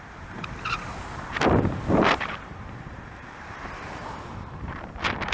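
Wind buffeting the microphone of a moving road camera, a steady rumble with two loud gusts about one and a half seconds in and more gusts near the end.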